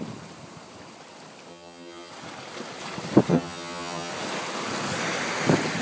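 Sea surf washing and foaming over a rocky reef shelf, swelling louder in the second half. Wind buffets the microphone in two short thumps, about halfway through and near the end.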